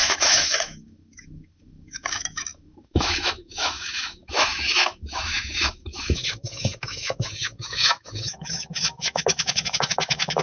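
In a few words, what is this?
kinetic sand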